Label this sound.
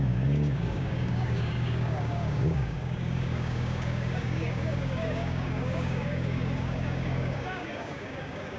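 motorcycle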